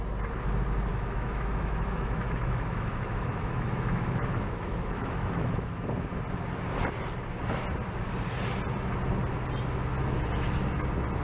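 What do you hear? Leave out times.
Engine and road noise inside a moving bus: a steady, loud drone with a low engine hum.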